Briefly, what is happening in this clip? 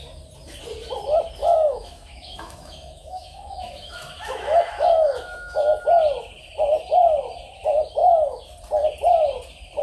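Spotted doves cooing.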